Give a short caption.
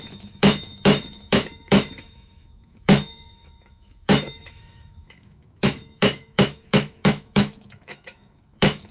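A hammer strikes a steel socket set on a new wheel bearing in a Suzuki Bandit 650's front wheel hub, tapping the bearing into its seat.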